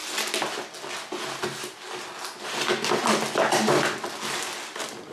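Brown paper mailer bag rustling and crackling as it is torn open and rummaged through, louder about two and a half to three and a half seconds in as a plastic-bagged item is pulled out of it.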